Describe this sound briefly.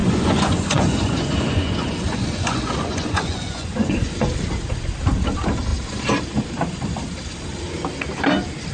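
Scattered metal clicks and knocks from hands working the coupling and fittings of a 7¼-inch gauge railway wagon and riding car.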